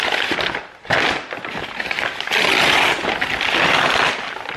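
A large brown paper bag crinkling and crackling as hands unfold it and pull it open, loudest about halfway through.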